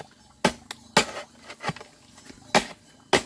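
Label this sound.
knocking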